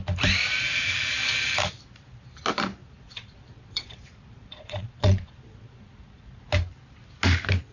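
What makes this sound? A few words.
electric screwdriver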